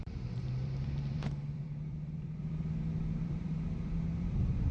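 Car engine and road noise heard from inside the cabin, a steady low hum that rises slowly in pitch as the car gathers speed. A single sharp click sounds about one and a half seconds in.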